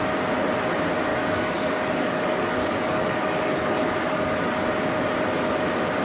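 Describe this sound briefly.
Steady drone of a simplex roving frame and spinning-mill machinery running.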